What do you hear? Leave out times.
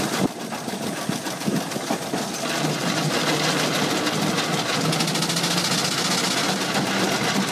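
6-inch scale steam traction engine under way on the road: a fast, steady chuffing exhaust with the clatter of its engine motion.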